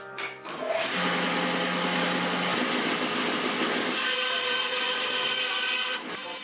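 Bandsaw cutting through a wooden block for knife handle scales. The steady sawing starts about half a second in and eases off near the end.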